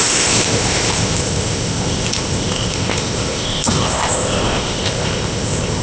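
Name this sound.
lighter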